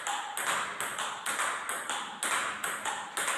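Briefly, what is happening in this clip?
Table tennis multiball drill.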